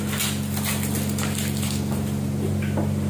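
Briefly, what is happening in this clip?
A steady low hum with several evenly spaced tones, over scattered light clicks and rustles of handling.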